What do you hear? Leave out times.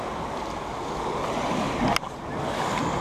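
Surf washing over coastal rocks, a steady rush mixed with wind on the microphone.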